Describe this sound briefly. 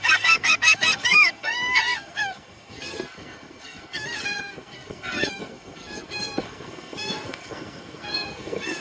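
A flock of laughing gulls calling.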